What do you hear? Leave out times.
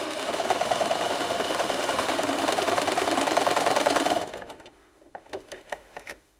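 Electric sewing machine stitching a seam.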